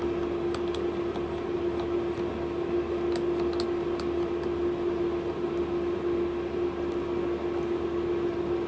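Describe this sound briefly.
A steady single-pitched hum runs throughout, with a few faint small clicks of metal parts as a collet clamping nut is threaded by hand onto a stud-weld head's stud holder.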